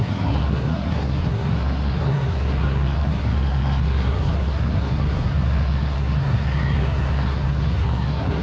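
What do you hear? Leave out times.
Outrigger boat's engine running steadily under way, a constant low hum, with wind and water rushing past.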